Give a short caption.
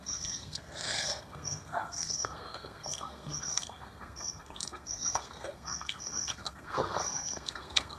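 Two people eating rice and egg curry with their hands: wet mixing of rice and curry, chewing and lip smacks in short irregular bursts.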